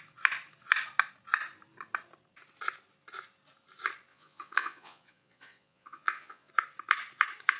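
Kitchen knife chopping raw carrots on a wooden cutting board: crisp chops about two a second, thinning out midway, then a quicker flurry of cuts near the end as the slices are cut into matchsticks.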